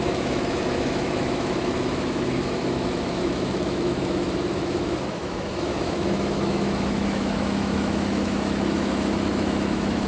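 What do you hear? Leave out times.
Richpeace mixed chenille embroidery machine running and stitching.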